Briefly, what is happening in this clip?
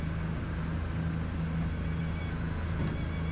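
Steady low mechanical hum and rumble, with a pulsing undertone.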